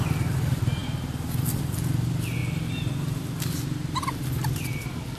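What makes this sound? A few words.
animal call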